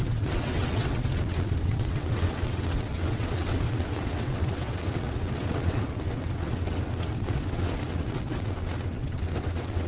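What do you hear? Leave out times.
Heavy rain falling on a car's roof and windscreen, heard inside the cabin, over a steady low rumble.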